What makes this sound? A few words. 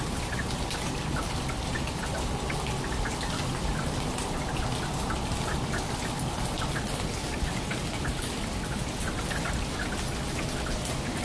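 falling water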